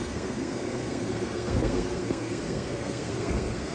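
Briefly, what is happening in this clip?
Electric blower of an inflatable bounce house running with a steady droning hum.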